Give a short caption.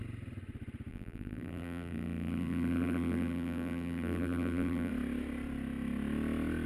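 Off-road dirt bike engine running at low revs with a fast, even firing beat.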